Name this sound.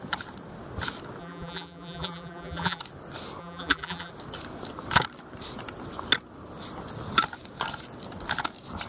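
footsteps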